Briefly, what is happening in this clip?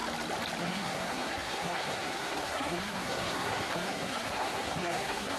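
A small river flowing: a steady rush and trickle of shallow running water.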